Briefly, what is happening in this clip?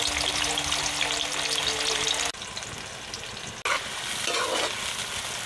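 Sliced onions frying in hot ghee in a steel karahi: a dense crackling sizzle, with a slotted spoon scraping and clicking against the pan as they are stirred.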